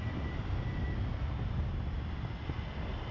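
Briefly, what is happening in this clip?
Vehicle driving over a sandy track, a steady low rumble of engine and tyres under wind rushing over the microphone.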